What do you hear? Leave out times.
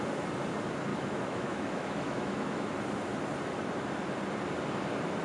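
Steady, dense noise of production-line machinery, with no separate knocks or clear tones standing out.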